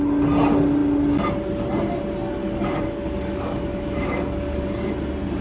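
Motor-driven machine running with a steady hum, over light scraping and clinking. About one and a half seconds in, the hum gives way to a different, higher-pitched steady hum.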